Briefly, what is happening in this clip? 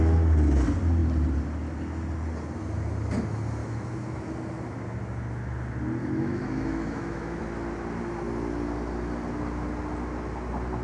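Street traffic.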